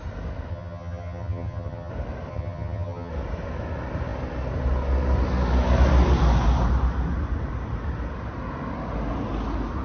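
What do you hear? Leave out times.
Road vehicles passing close by over a steady traffic rumble.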